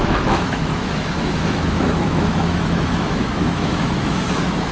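Loaded double-stack freight train rolling past, a steady low rumble of wheels on rail.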